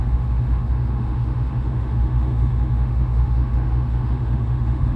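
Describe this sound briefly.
Steady low rumble of background noise, with no other events standing out.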